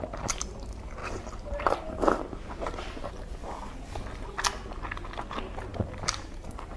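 Close-miked mouth sounds of a person eating soft boiled dumplings dipped in chili sauce: wet biting and chewing with irregular sharp clicks and smacks.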